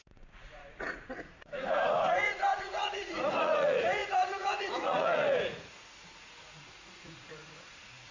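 A group of men shouting a slogan together with raised fists, loud chanting for about four seconds beginning about one and a half seconds in, then dropping away to quiet.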